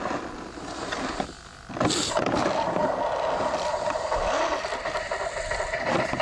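Electric motor and gearbox of a 1:10 scale RC 8x8 truck whining as it crawls through mud. It is noisy at first, dips briefly, then comes in louder and steadier about two seconds in.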